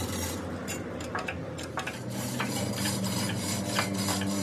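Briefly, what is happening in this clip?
Metal being worked in a shop: a continuous rasping, scraping noise of cutting or filing over the hum of a running machine whose low tone shifts in pitch.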